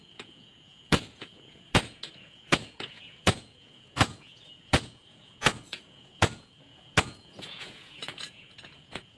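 A sledgehammer striking red-hot steel held on a small anvil, drawing out a basula (carpenter's adze) blade. Sharp metallic blows land evenly, about one every three-quarters of a second, with lighter taps and clinks between them.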